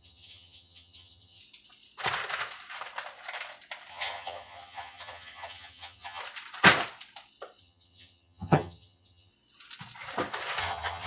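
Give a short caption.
Precooked bacon strips sizzling and crackling in a dry frying pan.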